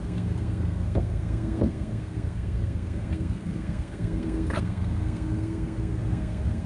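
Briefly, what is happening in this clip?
Scania R tractor unit's diesel engine idling steadily, a low even hum, with a few short sharp clicks scattered through it.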